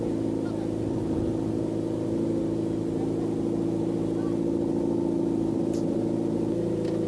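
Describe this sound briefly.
Motorcycle engine running at a steady speed, one even drone with no change in revs.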